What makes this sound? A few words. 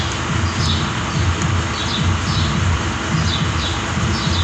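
bird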